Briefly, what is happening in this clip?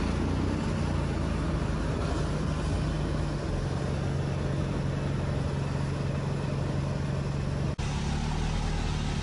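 Truck and forage-harvester diesel engines running steadily under load, heard from inside a silage truck's cab behind a Claas Jaguar harvester chopping corn.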